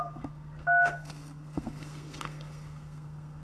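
Telephone keypad being dialled: two short touch-tone beeps about a second apart, the tones for the digits 1 and 3, then a couple of faint taps, over a steady low hum.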